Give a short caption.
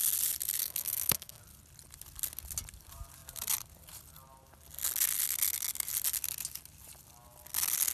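Dry vermicelli being crushed and snapped between the fingers as it is crumbled by hand into a pot of soup, in three main bursts of crisp crackling with smaller crunches and a sharp snap between them.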